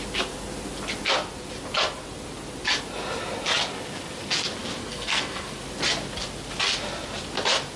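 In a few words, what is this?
footsteps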